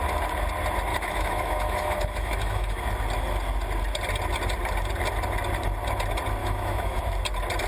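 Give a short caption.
Off-road race truck's engine running steadily under load over a dirt track, heard from on board, with a constant clatter of body and suspension rattles and gravel under the tyres.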